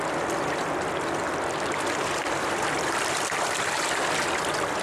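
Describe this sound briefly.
Water washing and lapping at the river's edge.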